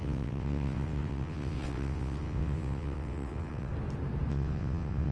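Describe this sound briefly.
Steady low rumble of outdoor background noise, like distant road traffic.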